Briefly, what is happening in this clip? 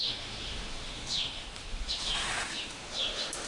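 Salad being tossed in a stainless steel bowl: leaves and cut vegetables rustle, and a metal utensil now and then clinks and scrapes sharply against the bowl.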